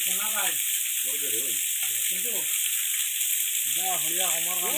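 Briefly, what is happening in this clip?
Small waterfall pouring onto rock, a steady hiss of falling water.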